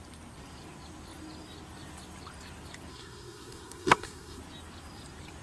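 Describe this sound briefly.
Hands sloshing and splashing in shallow muddy water while groping through the mud, with scattered sharp clicks.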